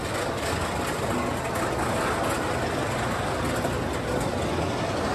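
Steel roller coaster train climbing the lift hill, with the steady mechanical rumble and clatter of the lift running under it.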